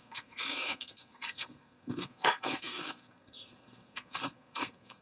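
Thread being drawn through the holes of stacked card pages and pulled taut during coptic-stitch sewing: a series of short scratchy hisses, the longest about half a second in and again near the middle, with light rustles and taps of the card.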